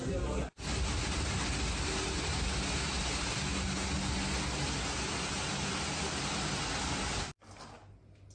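A steady rushing noise with a faint low hum in it. It cuts off suddenly about seven and a half seconds in, leaving a much quieter background with a few faint knocks.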